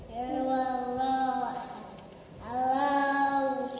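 A young child singing two long, held notes, each lasting about a second and a half, with a short break between them.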